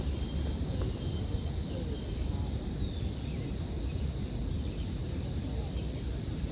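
Outdoor background noise: a steady low rumble with an even hiss over it and no clear nearby voices.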